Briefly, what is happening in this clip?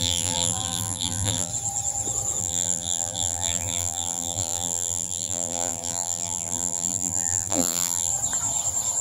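Rural dawn ambience from a rice paddy: a steady high-pitched insect drone, typical of crickets, under frequent bird chirps and the calls of domestic fowl. A sharp click comes just before the midpoint, and the background turns slightly quieter after it.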